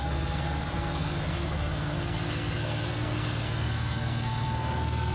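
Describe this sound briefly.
Minibus engine and road noise heard from inside the moving passenger cabin: a steady low drone, with a faint higher whine over it.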